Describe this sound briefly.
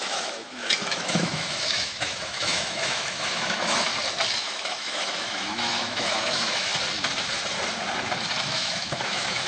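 Gravel being unloaded by hand from a truck bed: many small stones clattering and rattling as they slide and spill onto a pile, with shovels and tools scraping through them.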